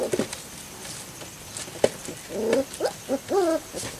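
Four-week-old golden retriever puppies whining: short, high-pitched cries that rise and fall. One comes at the start, and a quick run of several comes about two and a half to three and a half seconds in.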